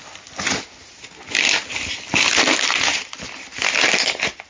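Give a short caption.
Stitched white cloth wrapping being cut with scissors and torn away from a taped cardboard parcel, with paper and packing tape crinkling as it is pulled open.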